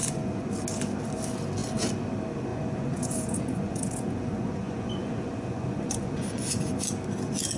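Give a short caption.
Kitchen knife filleting a mackerel on a plastic cutting board: short scraping strokes and clicks as the blade works along the bones, scattered irregularly, over a steady background hum.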